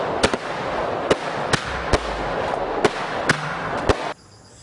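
Aerial fireworks bursting: about six sharp bangs over a continuous dense crackling. All of it cuts off abruptly a little over four seconds in.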